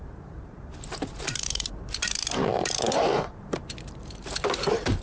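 Clockwork wind-up key being turned: several bursts of ratcheting clicks starting about half a second in, then a few single clicks near the end.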